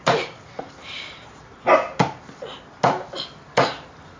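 A heavy cleaver chopping through a pig carcass's ribs and backbone into the board beneath: about six sharp blows at an uneven pace, the hardest one near the end.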